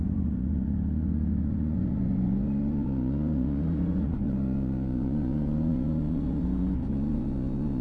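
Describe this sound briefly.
Triumph Tiger 900 Rally Pro's three-cylinder engine accelerating.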